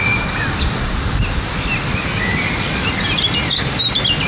Tech Note : SP-TFB-2 binaural microphones → Olympus LS5, listen with headphones.
Wallonie, België / Belgique / Belgien, 27 May 2022